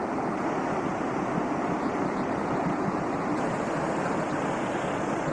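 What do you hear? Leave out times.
Steady, loud rush of water released from the Oker dam's outlets, pouring down the concrete face and churning white in the basin at its foot: a high discharge, with the reservoir close to overflowing.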